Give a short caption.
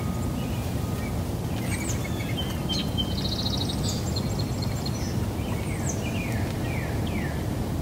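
Outdoor evening ambience: a steady low background rumble, with scattered bird calls throughout, mostly short downward-sliding notes in quick series, plus a few brief trills and high chirps.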